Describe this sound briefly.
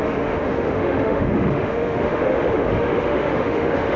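Steam locomotive hauling a train across a long steel railway bridge: an even rumbling noise of the train that grows steadily louder as it draws nearer.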